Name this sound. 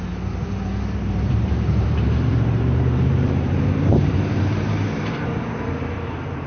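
road traffic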